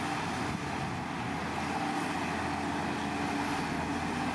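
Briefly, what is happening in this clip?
Heavy diesel earthmoving machinery running steadily.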